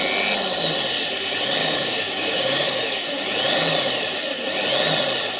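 Electric drill running as a small bit bores a pilot hole into the broken-off end of a car's wiper pivot shaft. The motor's whine rises and falls in pitch every second or so as the drill speeds up and eases off. This is the first step in opening the shaft out for a 6 mm tapped thread.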